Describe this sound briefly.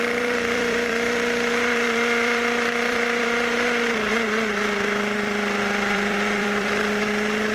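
Tamiya model car's small electric motor and gears whining steadily.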